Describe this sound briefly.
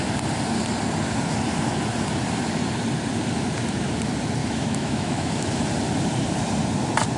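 Steady, loud roar of strong onshore wind and rough surf on an open beach, with a few faint clicks scattered through it.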